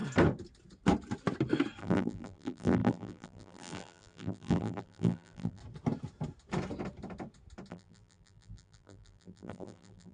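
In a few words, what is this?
boat handling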